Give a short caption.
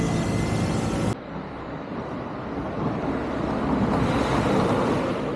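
City street traffic: a motor vehicle's engine hum with a steady pitch.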